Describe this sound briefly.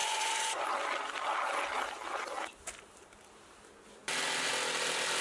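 Power saws cutting wood in a string of short clips with abrupt cuts between them. A mitre saw whines steadily through a block of timber.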